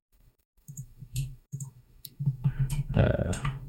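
A few faint, separate computer mouse clicks at irregular intervals.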